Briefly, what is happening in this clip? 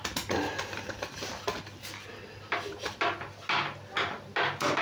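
Irregular sharp clicks and knocks of small household objects being handled.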